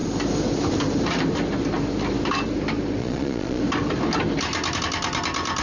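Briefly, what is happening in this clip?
Hydraulic breaker on a JCB 3DX backhoe loader hammering concrete in a rapid, even stream of blows, stopping briefly a few times, with the backhoe's diesel engine running steadily underneath.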